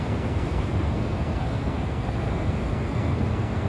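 Rough sea surf breaking in a steady rush, with a deep rumble underneath.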